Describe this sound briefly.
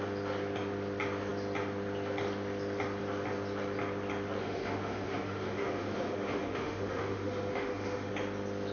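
Steady electrical hum from aquarium equipment such as a pump.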